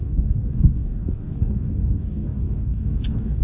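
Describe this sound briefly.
Wind buffeting the microphone, a steady low rumble, with brief high-pitched chirps about half a dozen times.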